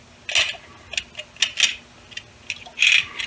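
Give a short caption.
Small steel BBs clicking against each other and against 3D-printed plastic as they are tipped from a plastic tray into a bearing roller cage: sparse, irregular light clicks with quiet gaps between.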